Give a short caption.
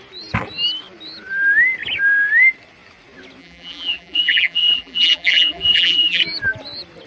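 Caged birds chirping and calling: many quick high chirps and short runs of repeated whistled notes, over a low wavering tone, with a few sharp knocks.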